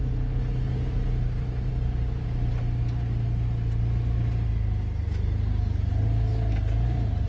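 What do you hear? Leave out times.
Engine of a small off-road vehicle running steadily as it drives over a grass trail.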